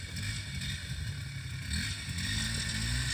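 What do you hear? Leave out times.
ATV engine revving up and held at high revs, straining in a muddy bog.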